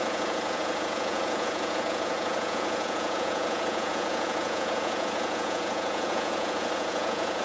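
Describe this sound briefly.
Peugeot Partner's 1.6 HDi four-cylinder turbo diesel idling steadily, warm.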